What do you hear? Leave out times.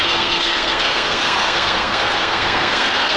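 Airbus A330-243 jet engines on final approach to landing.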